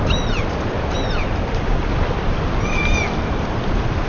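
Gulls calling: three short calls that arch up and fall back, about a second in, soon after, and again about three seconds in, over a steady low rumble.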